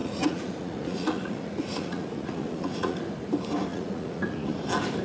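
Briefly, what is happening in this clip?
Steel screw hook being twisted by hand into a wooden board: faint, irregular small clicks and ticks as the threads bite into the wood.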